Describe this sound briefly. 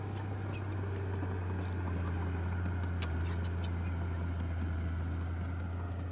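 Small crawler bulldozer's diesel engine running steadily under load as it pushes dirt and rock, with short clanks from the tracks and rocks.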